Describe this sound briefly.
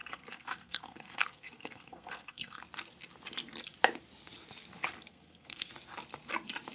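Close-miked eating: a spoon clinking and scraping in a ceramic bowl, with wet chewing and mouth smacks as rice is eaten, in many irregular sharp clicks.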